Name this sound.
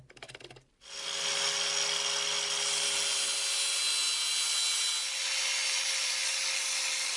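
angle grinder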